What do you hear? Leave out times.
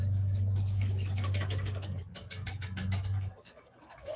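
Beer batter being whisked in a mixing bowl: rapid scraping and clicking of the whisk against the bowl.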